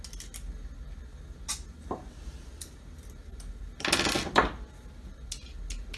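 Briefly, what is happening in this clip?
Small metal clicks and taps from a hand screwdriver and its metal bit being handled and fitted together on a wooden table.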